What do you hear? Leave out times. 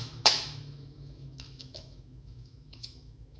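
Packing tape being handled on a melamine board.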